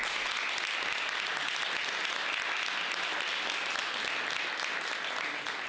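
Small audience applauding steadily, a dense patter of hand claps that starts at once and eases slightly near the end.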